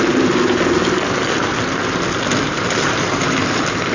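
Chicken pieces in spice paste sizzling and bubbling in a non-stick wok, a steady hiss with faint crackles.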